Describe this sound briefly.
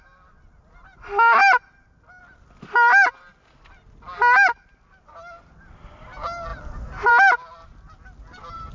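Goose honks.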